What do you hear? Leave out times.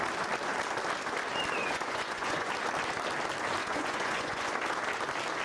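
A large audience giving a standing ovation: many people clapping steadily.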